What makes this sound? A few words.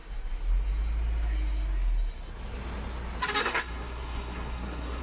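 truck horn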